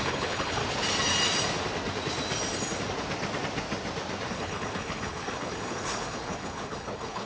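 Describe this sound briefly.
Freight train of autorack cars rolling past, with a steady rumble and clatter of wheels on rail.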